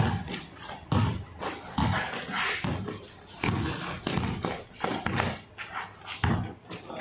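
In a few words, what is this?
basketball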